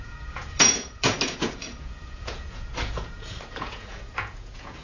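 Metal hand tools being handled in a bike workshop: one sharp clank about a second in, followed by a quick run of lighter metallic clicks and, later, scattered quieter taps.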